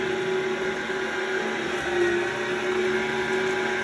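Yonanas 902 frozen-fruit soft-serve maker's electric motor running steadily, a constant whir with a steady hum.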